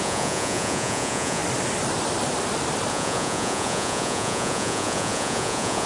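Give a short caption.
A steady rush of water with no distinct drops or splashes, changing slightly in tone a few times.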